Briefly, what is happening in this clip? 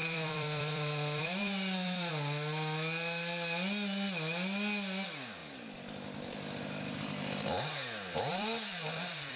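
Stihl MS 500i fuel-injected two-stroke chainsaw cutting through a log at full throttle, its pitch dipping again and again as the chain bites.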